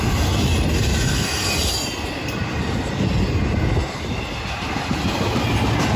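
Florida East Coast Railway intermodal freight cars rolling past at close range: a steady rumble of steel wheels on the rail, with some high wheel squeal about a half to one and a half seconds in.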